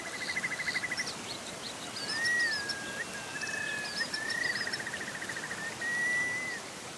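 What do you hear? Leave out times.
Running stream water with birds calling over it.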